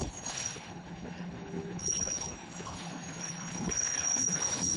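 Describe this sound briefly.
Peterbilt rear-loader garbage truck's diesel engine running at low speed as the truck rolls along.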